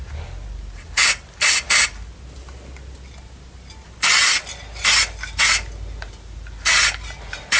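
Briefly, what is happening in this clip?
An aerosol can of Varathane Professional polyurethane, fitted with a trigger grip, spraying in about twenty short hissing blasts, often two or three in quick succession. It is laying a fresh coat of polyurethane over a sanded patch of finish.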